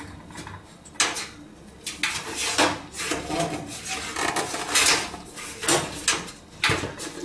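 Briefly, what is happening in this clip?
Screwdriver loosening screws on the back of a steel computer case, with irregular metal clicks, scrapes and knocks as the screws are turned out and the case is handled.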